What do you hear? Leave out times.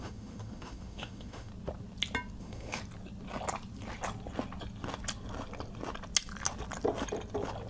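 Close-miked chewing of raw cucumber and carrot salad, with many sharp, irregular crunches.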